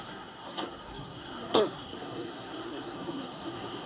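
Lift coming to a stop and its sliding doors opening: two short knocks, the louder about two seconds in, followed by a steady low hum.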